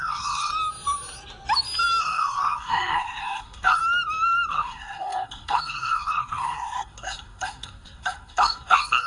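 Husky whining and howling in a series of long cries that slide down in pitch, then a quick run of short yelps near the end, cut off abruptly.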